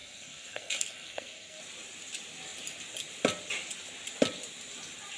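Clinks and knocks on a stainless steel mixing bowl as gram flour (besan) is added to mashed boiled green banana: three short, sharp knocks, the two louder ones in the second half, over a faint hiss.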